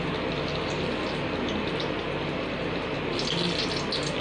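Hot oil sizzling steadily in a kadhai as balls of kohala (ash-gourd and jaggery) dough fry, with a cluster of sharp crackles and spatters about three and a half seconds in as another piece goes into the oil.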